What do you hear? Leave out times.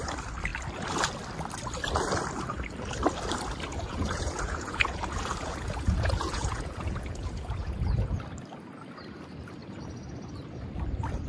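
Kayak paddle strokes splashing and dripping, with water lapping at the hull.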